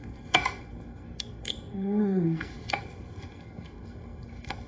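Knife and fork clinking and scraping against a ceramic plate while cutting cooked chicken: a handful of sharp clicks, the loudest about half a second in. About two seconds in, a short low voiced hum rises and falls.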